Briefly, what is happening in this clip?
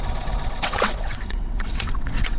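Water sloshing and low handling bumps as a largemouth bass is let back into the water over the side of a small boat.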